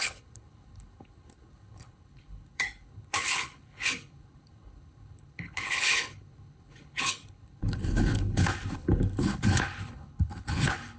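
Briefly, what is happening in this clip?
A chef's knife chops vegetables on a wooden cutting board.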